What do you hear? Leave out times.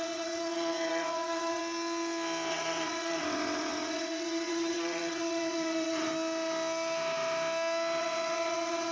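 Handheld electric trim router running steadily while cutting a groove along a mica-laminated board: a steady high whine.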